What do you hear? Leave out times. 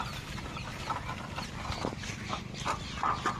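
Single-wheel hand hoe pushed through the soil between rows of young maize to cut out weeds: its blade scrapes and the clods crackle in faint, irregular clicks, with a few sharper knocks.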